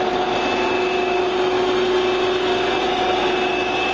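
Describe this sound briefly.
HDPE pipe extrusion line running: a steady mechanical hum with two held whining tones over a rushing noise from the line's motors and pumps.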